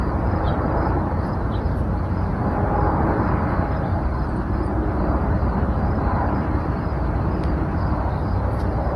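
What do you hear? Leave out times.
Outdoor ambience: faint, steady insect chirping over a low rumble.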